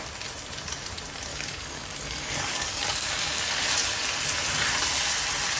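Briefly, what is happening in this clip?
Pork and tofu sisig frying in a nonstick pan on a gas burner.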